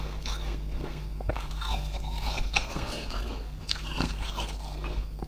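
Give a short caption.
Slushy ice being chewed and crunched in the mouth, close to a clip-on microphone: a continuous run of small crisp crunches.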